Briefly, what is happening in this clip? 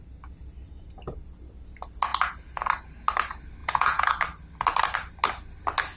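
Silicone pop-it fidget toy bubbles being pressed through by fingertips, a string of quick soft pops.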